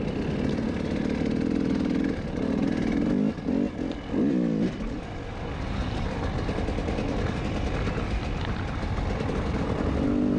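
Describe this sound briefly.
KTM 300 XC-W two-stroke enduro motorcycle engine, revving up and easing off again and again as the bike is ridden along a dirt trail.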